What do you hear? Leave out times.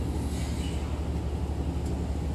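Car ferry's engines running with a steady low drone, heard from the open deck while the ferry makes its slow approach to the berth.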